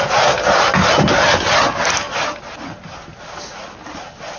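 A long hand saw worked back and forth by two men, cutting through a log in quick rasping strokes. There is a sharp knock about a second in, and the sawing fades after about two and a half seconds.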